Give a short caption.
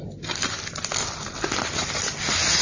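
Plastic bubble mailer crinkling and rustling as it is handled and opened: faint, irregular crackles and scattered short clicks.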